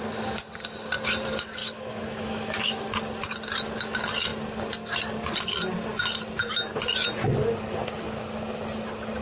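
Dry buckwheat poured from a small bowl into a multicooker pot, then a metal spoon knocking and scraping the last grains out of the bowl and spreading them, with many quick sharp clinks. A low steady hum runs underneath.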